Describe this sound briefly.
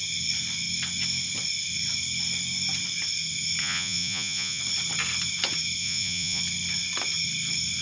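Night chorus of insects and frogs: steady high-pitched trilling with a fast ticking pulse, broken by many short sharp chirps and clicks.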